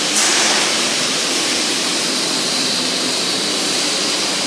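Steady fan-like rushing noise with a faint low hum, with a short loud whoosh about half a second in.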